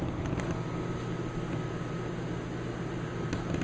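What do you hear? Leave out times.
Microwave oven running.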